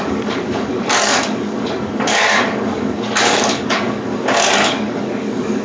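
Ratchet wrench tightening the screws that hold the air ejector nozzle on a turbojet's tail: five short ratcheting strokes about a second apart, over a steady low hum.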